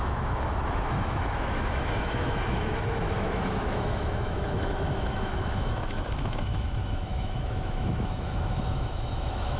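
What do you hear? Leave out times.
Steady road traffic noise: vehicle engines and tyres running continuously, with a strong low rumble throughout and a few faint engine tones drifting in pitch as vehicles pass.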